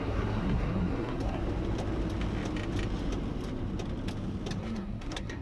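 MK1 Renault Trafic van's 2165cc engine and road noise heard from inside the cab while driving. The drone eases off gradually, with light ticks and rattles over it.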